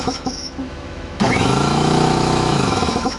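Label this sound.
air compressor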